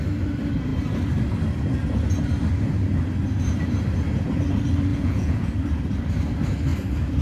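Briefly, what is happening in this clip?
Loaded coal hopper cars of a CSX freight train rolling by, their wheels on the rails making a steady low rumble.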